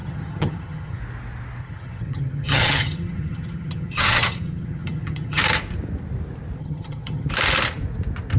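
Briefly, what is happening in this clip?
Cordless power tool run in five short bursts against the car's rear bumper, driving or backing out fasteners.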